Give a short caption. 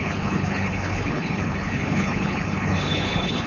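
Tractor's diesel engine running steadily.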